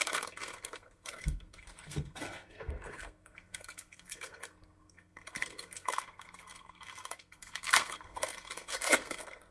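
Football card packs being torn open and handled: irregular crinkling and crackling of the pack wrappers and cards, with a few soft knocks and a quieter stretch in the middle.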